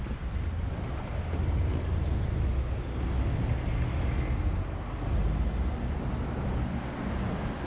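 Wind rumbling on the microphone over steady vehicle noise.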